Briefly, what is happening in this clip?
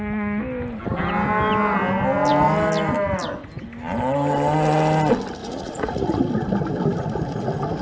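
Cattle mooing.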